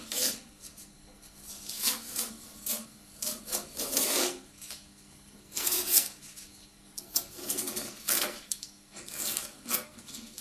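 Masking tape being peeled off the edge binding of a sunburst-sprayed archtop guitar body: a string of short, irregular rasping tears, the longest and loudest near the middle. A faint steady hum runs underneath.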